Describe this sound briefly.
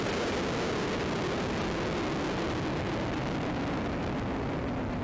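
AeroTech L900DM rocket motor firing at liftoff, heard from a camera riding on the rocket, giving way to a steady rush of air past the airframe during the climb, with a faint tone slowly falling in pitch as the rocket slows.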